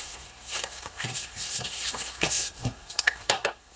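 Sheets of cardstock sliding and rustling on a tabletop as they are handled and moved around, with a few light taps and knocks.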